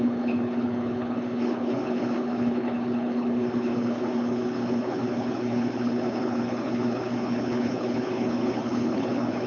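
Precision Matthews 12x36 metal lathe running at 205 RPM with a parting blade feeding into a spinning steel bar: a steady hum from the lathe drive under the continuous rasping, rubbing noise of the cut.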